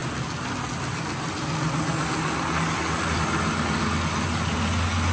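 Model freight train, led by Southern Pacific and Santa Fe diesel locomotives, running past close by: a steady low motor hum with the rushing rumble of wheels on the track. It swells a little in the middle as the locomotives pass and the cars follow.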